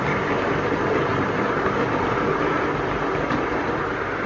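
OO gauge model train running along the track: a steady rolling and running noise from the wheels and mechanism.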